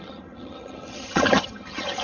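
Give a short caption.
Canal water dripping and splashing as a wet magnet-fishing rope is hauled in hand over hand.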